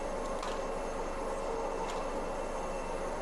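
Steady machine hum with several held tones from the CT room's equipment, with two faint light clicks about a half and two seconds in as the contrast injector's connecting tubing is handled.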